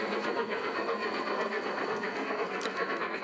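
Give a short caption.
Gauge 1 model steam locomotive running along the track: a steady running noise of its motor and wheels on the rails, with fast clicking over the track.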